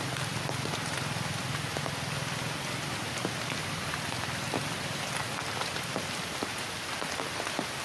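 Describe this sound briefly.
Steady rain: a constant hiss dotted with many sharp, separate drop hits.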